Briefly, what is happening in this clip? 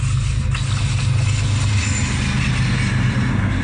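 Pakistan Railways Awam Express passenger train passing close at speed. The diesel locomotive's heavy rumble builds and peaks as it goes by.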